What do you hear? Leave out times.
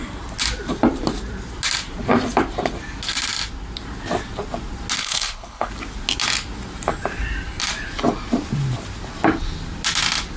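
Small metal screws being worked out of the plastic housing of a Peugeot 207 gearbox selector switch and set down: irregular light clicks, clinks and short scrapes.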